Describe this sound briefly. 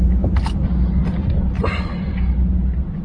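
Small plastic clicks and rustling from handling a Jeep Wrangler JL's dash trim panel and wiring connectors.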